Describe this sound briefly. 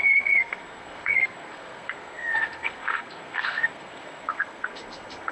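Birds calling: many short chirps and whistles, scattered and busiest over the first two-thirds, over a faint steady hiss.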